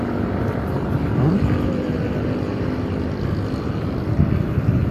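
Steady low outdoor rumble with a short rising tone about one and a half seconds in, and a few louder knocks near the end.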